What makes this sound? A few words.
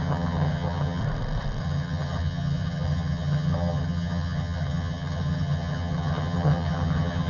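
hum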